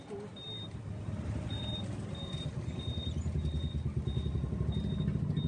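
Street traffic heard from a moving e-rickshaw: a steady low motor and road rumble that grows louder toward the end, with a short high beep repeating about every two-thirds of a second.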